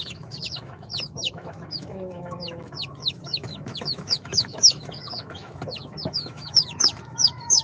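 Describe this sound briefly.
Day-old Brahma, dwarf Cochin, Sultan and İspenç chicks peeping nonstop, a dense overlapping stream of rapid high falling peeps. A few longer, lower calls sound behind them at intervals.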